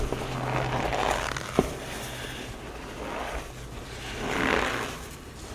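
Hands kneading and crushing a pile of powdery gym chalk mixed with cornstarch: soft crunching swells every couple of seconds, with two sharp clicks in the first two seconds.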